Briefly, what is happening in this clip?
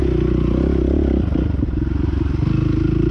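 Dirt bike engine ridden along a rough trail, loud and close.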